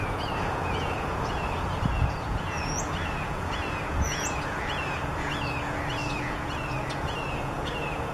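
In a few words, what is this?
hawk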